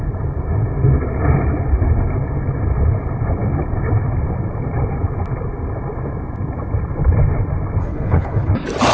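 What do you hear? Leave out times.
Muffled, steady low rumble of pond water churning and splashing at the surface as fish feed, heard with all the higher sounds cut off.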